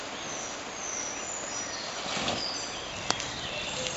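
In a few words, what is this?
river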